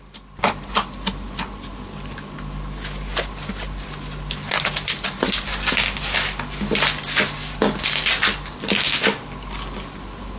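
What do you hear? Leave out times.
Hands kneading and pulling a mass of glittery pink and white slime, the sticky slime making irregular squelching clicks and pops.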